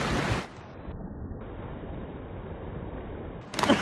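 Steady rush of wind and surf noise on a phone recording. About two-thirds of a second in it drops to a quieter, duller hiss, and near the end a sudden louder burst of sound begins.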